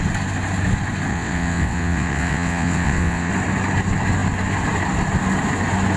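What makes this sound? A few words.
combine harvester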